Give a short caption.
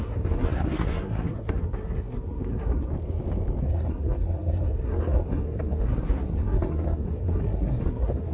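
Wind buffeting the microphone of a camera on a cyclist descending at speed: a loud, steady, low rumble.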